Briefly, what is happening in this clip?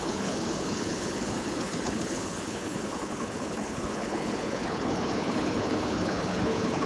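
Diesel construction machinery running steadily under a continuous rush of motorway traffic.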